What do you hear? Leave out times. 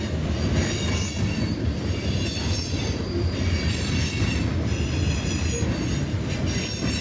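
Freight train cars rolling past close by with a steady heavy rumble and rail clatter.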